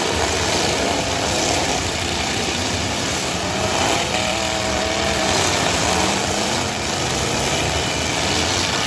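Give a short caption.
Several pickup truck engines running and revving together in a demolition derby, pitches rising and falling as the drivers accelerate and back off, over a steady loud din.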